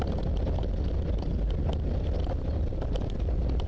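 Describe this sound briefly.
Classic Jeep CJ7 driving along a rough dirt trail: a steady, deep engine and driving noise, with wind buffeting the microphone and scattered small clicks and rattles throughout.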